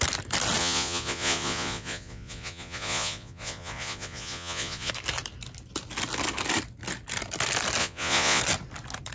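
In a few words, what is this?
food wrapper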